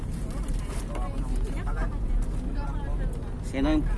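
Steady low engine and road rumble inside the cabin of a moving passenger van, with passengers' voices faint underneath. A woman starts speaking near the end.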